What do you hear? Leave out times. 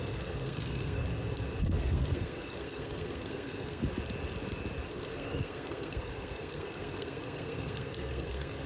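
Dumplings sizzling and crackling in hot oil in a nonstick frying pan, with a few low knocks as they are turned with tongs.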